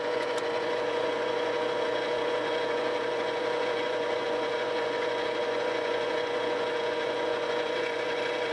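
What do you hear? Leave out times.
Small metal lathe running steadily with a gear and motor whine while a rod is turned.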